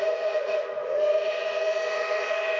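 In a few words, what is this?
steam whistle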